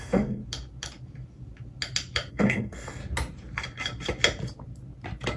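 Irregular light clicks and taps from fingers handling the opened metal case of a small Thunderbolt dock, around its fan board, connector and blower fan.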